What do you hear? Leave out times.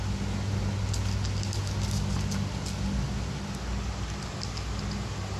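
Cats eating dry kibble.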